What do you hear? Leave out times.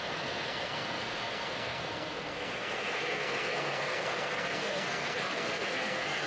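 O-gauge three-rail model train running on metal track: a steady noise of wheels rolling on the rails.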